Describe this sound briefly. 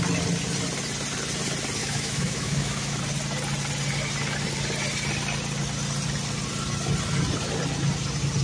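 Pressure washer running with a steady hum, while a rotary surface cleaner sprays water onto a concrete sidewalk with a continuous hiss. The hiss swells now and then as the cleaner is pushed along.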